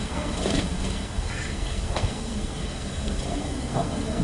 Bastion, Helsinki, Финляндия - 2 sparrows on feeder, a dove and a titmouse
feeder on the bastion wall tea ceremony